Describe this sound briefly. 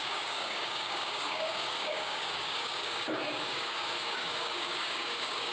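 Water running steadily from a wall tap and splashing onto a tiled bathroom floor as it is rinsed.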